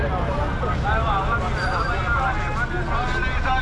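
Busy street-market hubbub: many voices talking and calling at once over the steady low rumble of car engines in slow traffic.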